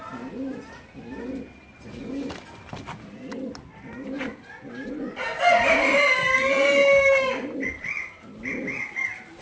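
Fancy pigeons cooing in a low, steady rhythm of about two coos a second. About halfway through, a rooster crows loudly for about two and a half seconds, and short higher bird calls follow near the end.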